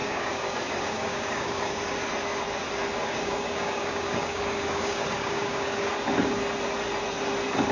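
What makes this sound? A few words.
lathe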